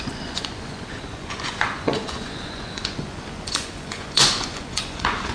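Utility knife slicing open a plastic anti-static bag, with scattered faint clicks and crinkles of the plastic being cut and pulled apart; the sharpest click comes about three quarters of the way through.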